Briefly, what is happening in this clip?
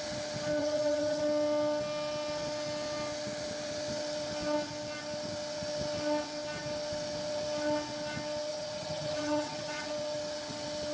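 CNC router's high-speed spindle carving a wooden door panel: a steady pitched whine over a hiss of cutting. The lower part of the tone swells and fades irregularly as the bit's load in the wood changes.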